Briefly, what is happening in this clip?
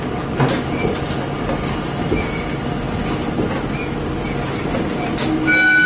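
KiHa 40 diesel railcar running, with a steady drone and occasional clicks from the wheels on the rails.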